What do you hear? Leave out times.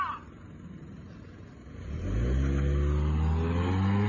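A car engine revving hard as the sedan accelerates away.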